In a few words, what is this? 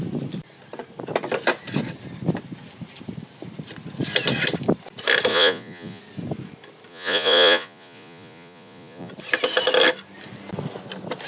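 cordless drill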